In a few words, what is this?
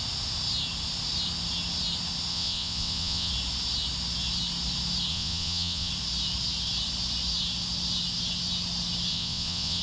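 insects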